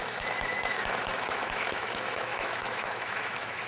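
Audience applauding, many hands clapping, dying down near the end.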